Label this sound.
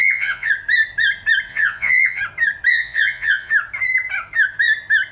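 cockatiel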